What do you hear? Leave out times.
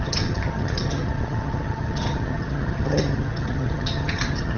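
Light plastic clicks and taps of a handheld two-way radio being put together by hand, scattered irregularly over a steady low background hum.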